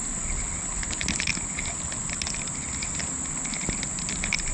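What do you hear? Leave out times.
Steady high-pitched insect drone, with scattered clicks and knocks.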